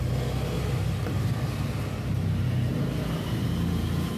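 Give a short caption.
Bluetooth party speaker's woofer giving a steady low rumbling hum while the board is powered: the speaker is wired to the board's LED light output instead of the speaker output.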